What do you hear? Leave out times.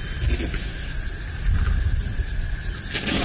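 A steady insect chorus holding two high, unchanging pitches.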